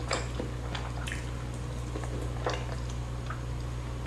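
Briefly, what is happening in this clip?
Close-miked eating: fingers tearing meat off a whole spicy chicken and wet chewing.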